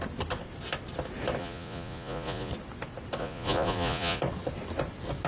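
Scattered faint plastic clicks and taps as front-panel cable connectors are handled and pushed onto motherboard headers inside a computer case.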